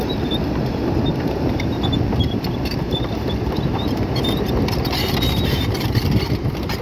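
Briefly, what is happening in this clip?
Bulldozer at work pushing rock: a steady low rumble with continual irregular clattering and crunching of stone.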